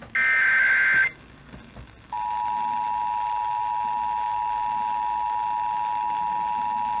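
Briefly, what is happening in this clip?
Emergency Alert System test received on FM and played through a Midland radio's speaker.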